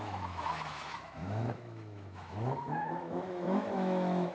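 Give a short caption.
Rally cars taking a chicane: engines rev up and down sharply through the double turn with tyre squeal.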